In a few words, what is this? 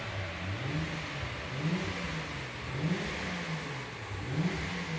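car engine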